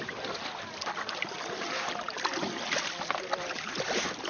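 Paddling inflatable kayaks down a shallow, flowing river: paddles dipping and splashing, water rippling, and scattered small knocks and rustles, with a heavier knock at the very start.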